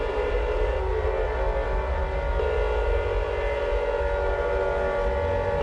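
Emergency alert alarm: a loud, dense chord of held tones over a deep rumble, its pitches stepping to new notes a few times.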